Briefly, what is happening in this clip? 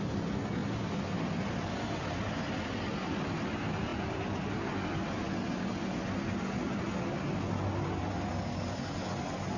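Motorcycle engine running at road speed under a heavy wash of wind and road noise.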